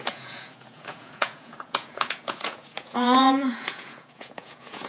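A paper mailing envelope being handled and torn at: scattered crinkles and small clicks as it resists being opened. A short hummed vocal sound a little after three seconds in.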